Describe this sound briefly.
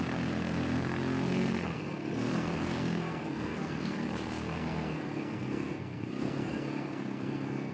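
Yamaha Rhino side-by-side's single-cylinder four-stroke engine driving hard on a dirt trail.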